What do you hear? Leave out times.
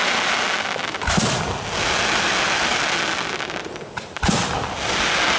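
Fireworks display.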